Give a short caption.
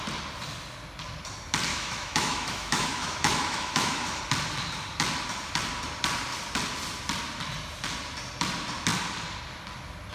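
A squash ball hit over and over with a racquet in a solo rally on a squash court.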